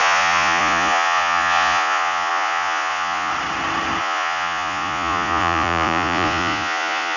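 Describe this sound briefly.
Cars and vans of a race convoy passing close by on a road, a steady rush of engine and tyre noise with low engine rumble.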